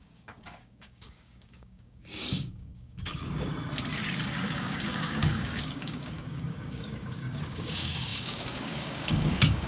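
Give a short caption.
Hotel bathtub faucet turned on.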